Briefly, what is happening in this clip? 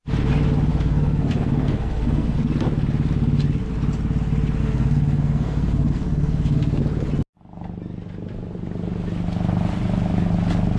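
A sailboat's engine running steadily and smoothly under power, with wind noise over the water.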